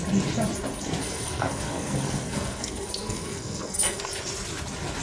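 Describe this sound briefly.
Cowshed noises: tethered cattle shifting at a metal stall rail, a steady rustling haze with scattered clinks and knocks.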